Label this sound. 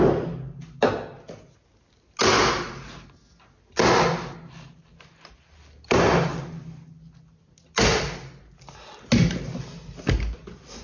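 carpet fastening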